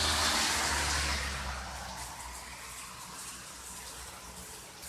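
Thunder rumbling over heavy rain, loudest in the first two seconds and then fading, leaving the steady hiss of the rain.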